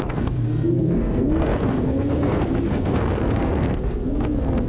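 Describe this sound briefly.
Twin Mercury Racing 300R V8 outboards running at speed on a catamaran performance boat, under heavy wind noise on the microphone and the rush of water off the hull.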